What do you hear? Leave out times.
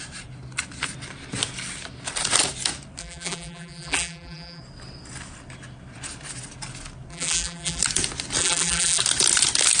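Clear plastic packaging crinkling and rustling in the hands, with many small clicks and snaps, as a small paper box is wrapped back up in its cellophane.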